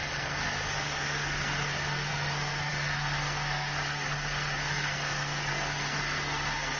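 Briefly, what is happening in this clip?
Tammermatic T700 Turbo automatic car wash running its double-pass side high-pressure wash: a steady hum of the high-pressure pump under the even hiss of water jets.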